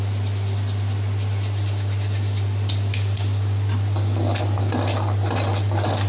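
Dried fenugreek leaves (kasuri methi) rubbed and crumbled between the palms over a metal kadhai, then a metal ladle stirring the thick gravy with soft scrapes and clinks from about four seconds in. Underneath is a steady low hum.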